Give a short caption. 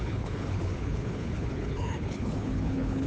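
Street traffic: motor vehicles running and passing with a steady low rumble.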